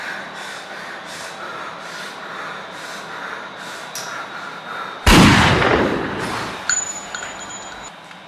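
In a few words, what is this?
gunshot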